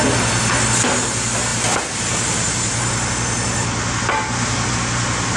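Sawmill conveyors and machinery running with a steady low hum, while hardwood boards knock sharply against the conveyors and chain transfers three times.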